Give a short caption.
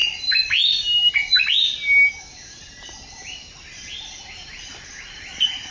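Several small birds chirping and calling in the trees.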